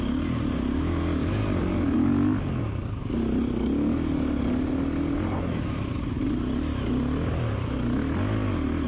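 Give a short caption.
2024 GasGas EC350F's single-cylinder four-stroke engine ridden hard, revving up and down with the throttle through the turns and straights, its pitch rising and falling again and again.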